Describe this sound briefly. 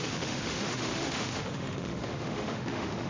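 Strong wind rush over the microphone of a car moving at highway speed, mixed with the low drone of racing car engines.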